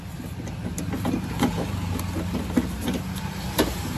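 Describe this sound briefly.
10 mm socket wrench working on the power-window regulator bolts inside a car door, giving scattered short metal clicks and knocks. A steady low rumble runs underneath.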